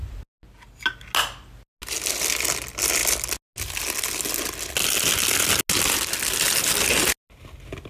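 Clear plastic packaging crinkling and rustling as it is handled and opened, in several stretches that cut off abruptly, loudest about four and a half seconds in. A couple of sharp clicks come just before it.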